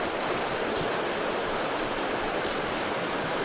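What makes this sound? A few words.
river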